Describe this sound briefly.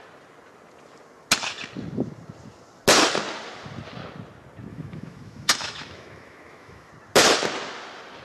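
Heron Roman candles firing shot after shot.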